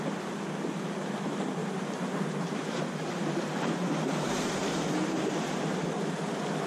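Steady wash of sea and wind: waves breaking on a rock jetty and slapping the boat, with wind on the microphone and a low steady hum underneath. Two faint knocks about two and a half and three and a half seconds in.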